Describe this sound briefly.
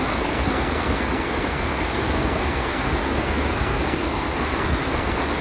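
Shallow, fast-flowing muddy stream rushing steadily over riffles.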